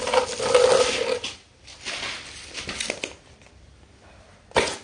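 A short whine from the nursing puppies or their mother at the start, then rustling and handling as a green plastic lid is set on the concrete floor, with one sharp plastic knock near the end.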